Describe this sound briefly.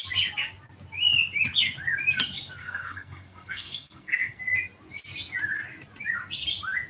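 Small birds chirping repeatedly: short, quick chirps that rise and fall in pitch, one after another.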